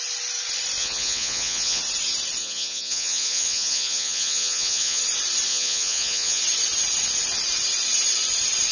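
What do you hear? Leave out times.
Handheld electric angle grinder grinding the steel blade of a chaff cutter to sharpen its edge: a loud, steady grinding hiss of the disc on the metal.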